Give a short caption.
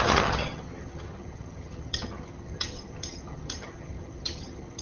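Dishes and utensils being handled on a kitchen counter: a brief scrape.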